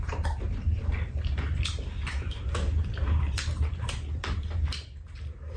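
Close-up eating sounds of two people eating fried rice and soup with spoons: wet chewing and slurping, with scattered light clicks of spoons against bowls.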